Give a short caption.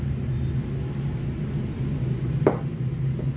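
Steady low background rumble.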